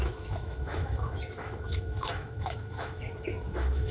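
Crisp unripe green mango being bitten and chewed close to the microphone, with two sharp crunches a little past halfway through.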